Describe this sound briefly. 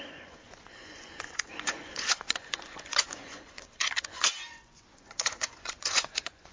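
A small boat being paddled across a pond through the reeds: irregular splashes of the paddle and short knocks and clatters against the hull, coming in clusters with quieter spells between.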